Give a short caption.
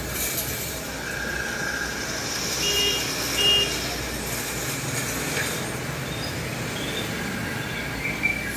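Cinema sound-demo soundtrack played through a home theatre speaker system.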